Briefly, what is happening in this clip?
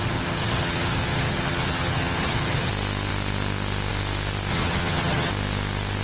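Steady electrical hum and hiss.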